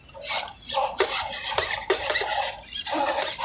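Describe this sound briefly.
RC rock crawler's electric motor and gears whining in stop-start bursts, the pitch rising and falling with the throttle, with the tyres scraping and grinding on rock as it climbs.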